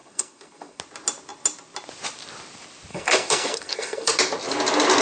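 A few scattered clicks and knocks from handling the mower's controls, then about four and a half seconds in the Toro eFlex reel mower's electric drive starts and runs up into a steady, rising whine.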